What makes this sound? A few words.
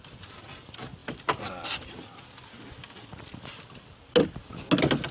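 boat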